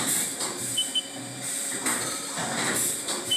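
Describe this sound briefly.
Haas VF-2SS CNC vertical mill running a machining cycle inside its enclosure, with uneven cutting noise and repeated short bursts of hiss.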